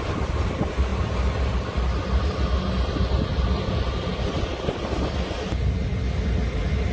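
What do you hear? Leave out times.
Fishing vessel under way: a low engine drone with water rushing along the hull and wind on the microphone, the mix changing abruptly several times.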